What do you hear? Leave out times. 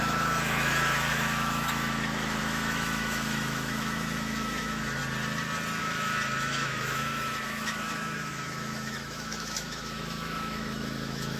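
Toro zero-turn mower engine running steadily as it drives past towing an Agri-Fab tow-behind plug aerator, with a higher whine over the engine note.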